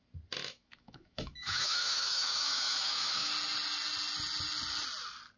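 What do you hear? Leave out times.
Worx cordless electric screwdriver backing out four 2.5 mm screws one after another.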